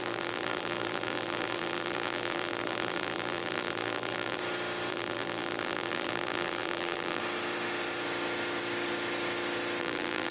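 Mitsubishi 4G64 2.4-litre gasoline inline-four engine running steadily at a raised speed of about 3,500 rpm, held for an oil pressure reading.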